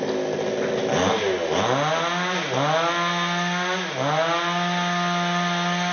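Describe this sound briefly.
Two-stroke chainsaw cutting tree limbs.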